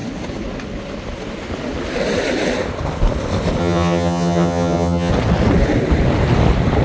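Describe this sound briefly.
Wind buffeting a phone microphone over the hiss and scrape of someone sliding down packed, groomed snow.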